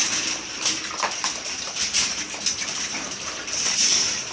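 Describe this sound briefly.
A litter of Belgian Malinois puppies lapping and slurping milk from a stainless-steel feeding bowl: many quick, irregular wet clicks as their tongues and muzzles work the liquid and tap the metal.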